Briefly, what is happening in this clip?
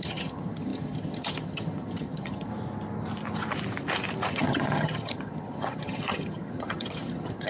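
Dry shortleaf pine twigs snapped by hand and pushed into a perforated metal hobo stove: scattered sharp snaps and crackles at irregular intervals.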